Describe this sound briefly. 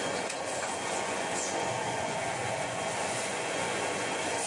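Automatic kitchen towel multi-roll packing machine and its conveyor running steadily: a loud, continuous mechanical clatter.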